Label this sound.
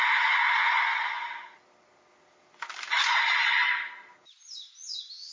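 bird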